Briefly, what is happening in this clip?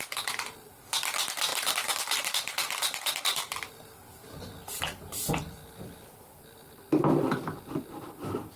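Small makeup items being handled on a table.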